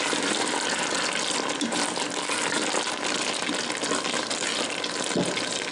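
Thick cream sauce with Brussels sprouts and bacon simmering in a Ninja Foodi inner pot on medium sauté while a silicone spoon stirs through it: a steady wet sizzle with soft squelches and light clicks of the spoon against the pot. One sharper knock comes about five and a half seconds in.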